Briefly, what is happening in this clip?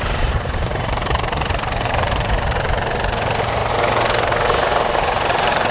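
Royal Navy AW159 Wildcat helicopter flying low and manoeuvring: the steady beat of its rotors over the whine of its twin turboshaft engines, the tone shifting and sweeping as the aircraft turns.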